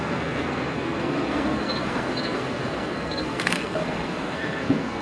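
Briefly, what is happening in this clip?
Downtown street traffic running steadily.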